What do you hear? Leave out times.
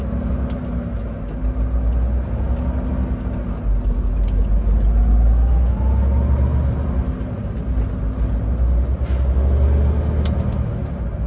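A truck's engine and road noise heard from inside the cab while driving.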